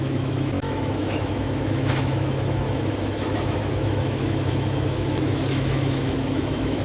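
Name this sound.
machine hum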